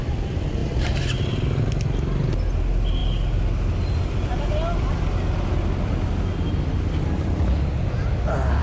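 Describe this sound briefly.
Wind noise rumbling on a camera microphone on a moving bicycle, mixed with tyre noise and passing road traffic.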